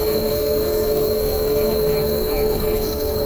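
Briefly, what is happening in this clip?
Ambient soundtrack drone held on a steady low tone.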